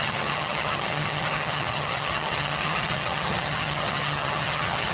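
Pork and tomato sauce simmering and sizzling steadily in a wok, with a few soft plops as chunks of eggplant are dropped into the pan.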